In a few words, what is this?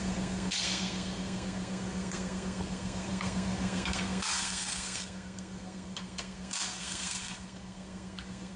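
motor hum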